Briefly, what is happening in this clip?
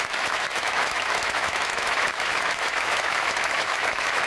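A large crowd applauding steadily, a dense, unbroken clapping.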